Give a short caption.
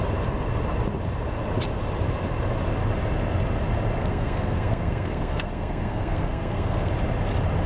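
Protective film crackling as it is peeled off a cut acrylic panel, over a steady machine hum.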